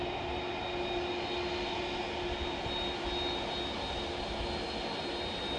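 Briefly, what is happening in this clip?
Twin jet engines of an Airbus A320 airliner running, a steady high whine over a lower hum, growing gradually louder as the aircraft rolls closer. Gusty rumble of wind on the microphone underneath.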